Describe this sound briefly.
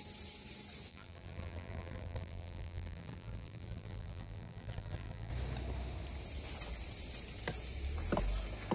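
Steady high chirring of an insect chorus, with a low rumble underneath.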